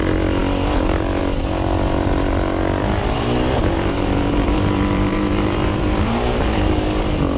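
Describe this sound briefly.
ATV engine running hard on a ride, its pitch sweeping up sharply several times as the throttle is opened and the gears go up.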